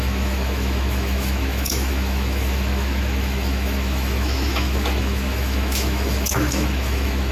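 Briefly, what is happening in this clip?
Steady low mechanical hum, with scattered sharp clicks of steel toenail nippers snipping into a thick, overgrown toenail.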